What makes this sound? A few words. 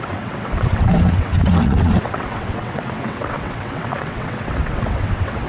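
water trickle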